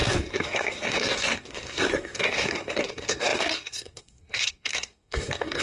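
A bag of jewelry being handled and rummaged through, a dense rustling that stops about three and a half seconds in, followed by a few sharp clicks.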